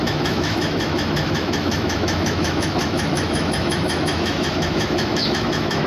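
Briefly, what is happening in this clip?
An engine running steadily in the background with a fast, even beat.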